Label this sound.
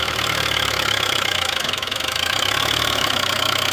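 tractor engine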